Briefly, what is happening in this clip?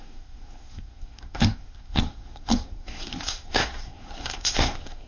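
Fingers poking and squeezing fluffy slime, making sharp wet pops and clicks as air pockets burst.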